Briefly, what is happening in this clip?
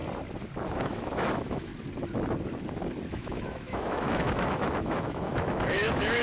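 Wind buffeting the microphone over water rushing along a small outboard-powered boat.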